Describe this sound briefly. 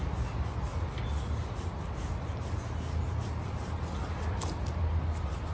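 Scratchy rubbing and rustling of a hand stroking and scratching a wombat's belly fur, over a low steady rumble.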